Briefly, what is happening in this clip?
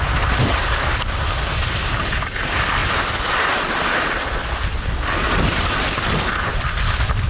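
Wind buffeting the microphone, with a steady low rumble, under the hiss of skis sliding and scraping over spring snow.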